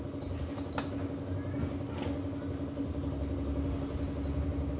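Steady mechanical hum over a low rumble, with one sharp click about a second in.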